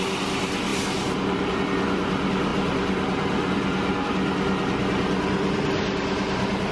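Wide-belt metal deburring sander running steadily while cut metal parts feed through it on its conveyor: an even, loud hum with a hiss over it.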